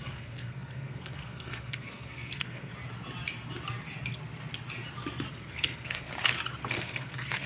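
Crunchy fried corn snacks (chicha-corn) being bitten and chewed, with small clicks of wooden sticks against plastic bowls, over a steady low hum. The crunching grows busier and louder over the last couple of seconds.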